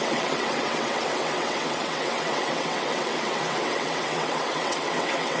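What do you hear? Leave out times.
Steady fan-like whooshing noise with a thin, steady high whine and a low hum underneath, broken by a few faint clicks of small plastic phone parts being handled.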